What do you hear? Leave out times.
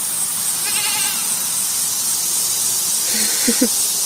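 Goats bleating now and then, about half a dozen separate calls.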